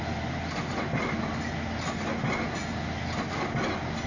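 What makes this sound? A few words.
pile hammer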